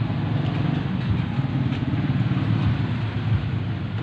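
A motor running steadily with a low drone, a faint tick about one and a half seconds in.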